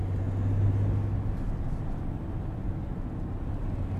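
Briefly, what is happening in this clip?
3.0-litre Duramax inline-six turbo diesel of a 2021 Chevrolet Silverado, heard from inside the cab while driving.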